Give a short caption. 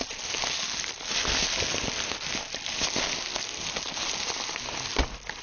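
Plastic packaging crinkling and rustling close to the microphone as it is handled and opened.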